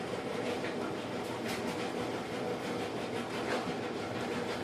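A domestic cat purring steadily while being petted, a rumble likened to a washing machine.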